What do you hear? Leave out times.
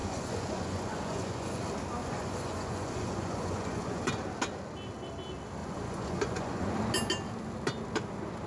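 Street-stall ambience with steady traffic noise.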